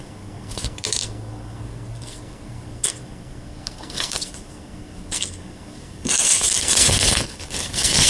Paper being shuffled around, pencils being rolled on a table, and misc. office equipment being handled on a table. Useful for cropping out one or two sounds for your projects. I created this as foley for a stop-motion film project. I'll also upload a few individual sounds cut from this roll.